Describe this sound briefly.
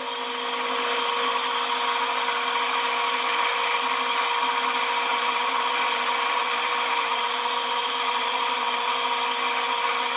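Small metal lathe running with a steady whine, turning a round aluminium workpiece while a hand-held tool is pressed against it.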